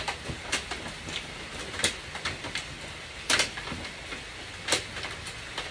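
Thin aluminum sheets crinkling and clicking as they are pressed and shaped by hand, in scattered sharp crackles a second or so apart, the strongest about halfway through.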